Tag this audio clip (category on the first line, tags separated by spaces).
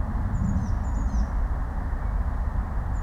Soundscapes > Nature
meadow soundscape phenological-recording alice-holt-forest nature field-recording natural-soundscape raspberry-pi